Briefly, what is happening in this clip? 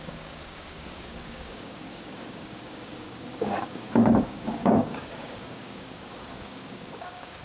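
Wooden dorm-room furniture being handled.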